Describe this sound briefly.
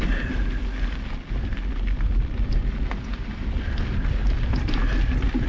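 Wind buffeting a handlebar-mounted GoPro on a mountain bike riding down a rough trail, with the bike rattling and clicking over bumps throughout.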